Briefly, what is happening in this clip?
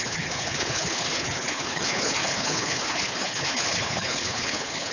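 Heavy storm rain pouring steadily, with gusting wind in the pine trees; the low rush swells a few times.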